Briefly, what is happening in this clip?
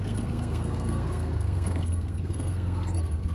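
Side-by-side utility vehicle's engine running, with some rattling.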